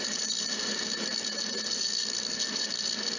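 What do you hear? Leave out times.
Drill press drilling through a 5160 spring-steel knife blank.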